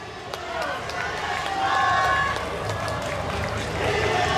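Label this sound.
crowd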